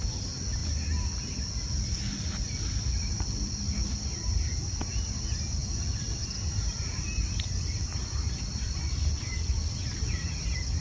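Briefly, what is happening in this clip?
Steady high-pitched insect trilling, with a low rumble underneath and faint scattered chirps.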